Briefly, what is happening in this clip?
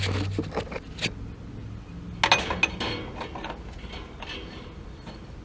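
Hands handling metal gas fittings and a gas valve: rustling and scraping with a few light metallic clicks, in three short bouts.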